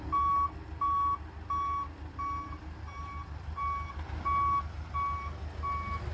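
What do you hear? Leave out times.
Heavy earthmoving machinery.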